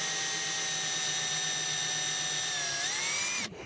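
Power drill with a 7/64-inch bit running steadily, boring a pilot hole into a plastic spray-paint cap. Near the end its whine dips in pitch, then rises as the bit comes free, and it stops suddenly.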